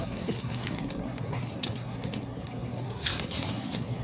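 Close-miked eating sounds: small wet mouth clicks of chewing, then a short crisper crunch about three seconds in as corn on the cob is bitten, over a faint steady low hum.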